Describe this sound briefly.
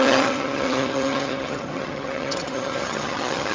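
Steady machinery noise outdoors.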